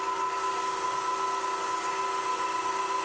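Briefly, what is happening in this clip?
Tool post grinder's motor and small grinding stone spinning at high speed.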